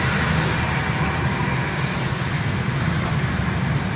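Steady road noise heard inside a moving car's cabin: a low rumble of engine and tyres with a faint hiss, the car driving on a wet road.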